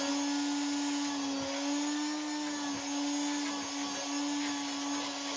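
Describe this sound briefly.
Wet/dry vacuum motor running steadily with a strong hum, its hose vacuuming the leftover water out of a toilet tank. The pitch dips briefly now and then as the load on the motor changes.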